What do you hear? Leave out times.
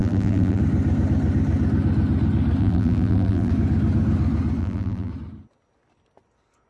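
Yamaha Road Star Warrior 1700's air-cooled V-twin idling steadily with an even pulsing beat.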